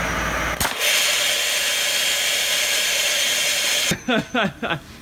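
A 60,000 PSI waterjet cutter fires straight down into a glass Coca-Cola bottle: a sharp crack about a second in, then a loud steady hiss for about three seconds that cuts off suddenly. The jet breaks through the glass bottom and blows the top off the bottle.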